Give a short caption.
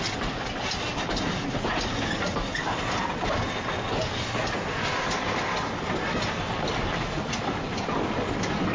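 Passenger train's carriage wheels clattering and knocking over rail joints and points as it runs slowly into a station, heard from a carriage window.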